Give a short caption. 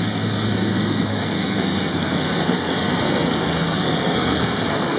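Cessna 310's twin six-cylinder piston engines and propellers droning steadily inside the cabin over rushing air noise on final approach.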